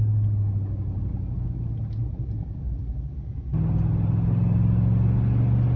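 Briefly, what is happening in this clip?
In-cab sound of a 1999 Chevrolet Silverado's 5.3L LM7 V8 driving through a Cherry Bomb Extreme muffler: a low exhaust drone whose pitch slowly rises and falls.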